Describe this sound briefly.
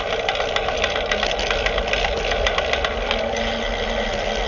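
A steady, loud mechanical drone: a deep rumble and a hum.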